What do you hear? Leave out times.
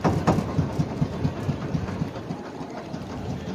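Motor boat engine running with a steady low chugging.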